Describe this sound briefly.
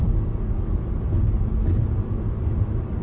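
Car driving at highway speed.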